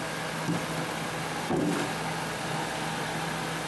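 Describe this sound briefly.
Chambers dehumidifier's compressor and fan running with the case off, a steady low hum with airflow noise, still running with its bucket out of place. A few handling knocks sound over it.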